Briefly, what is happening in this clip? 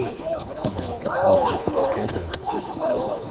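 Several men's voices shouting short calls over one another at ringside during a kickboxing exchange.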